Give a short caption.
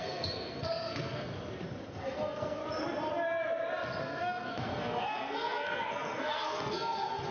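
Basketball game sounds in a large gym: a ball bouncing on the hardwood court, short high-pitched sneaker squeaks, and shouting from players, coaches and spectators, all echoing in the hall.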